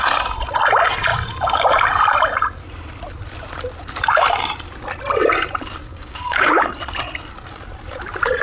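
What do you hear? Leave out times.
Shallow river water splashing, dripping and trickling in small irregular bursts around a fishing net being checked.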